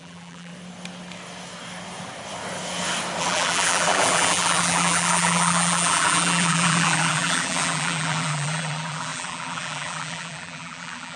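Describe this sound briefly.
Piper PA-46-M500's Pratt & Whitney PT6A turboprop at takeoff power, a low propeller drone under a high turbine whine.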